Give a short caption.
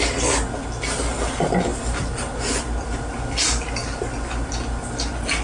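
Spoons, chopsticks and a ladle clinking and tapping against plates and a pot, with scattered light clicks, over a steady low hum.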